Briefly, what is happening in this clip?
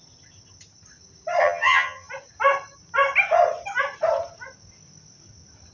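Hunting dogs barking repeatedly in irregular bouts of short barks and yelps, over a steady high-pitched insect buzz.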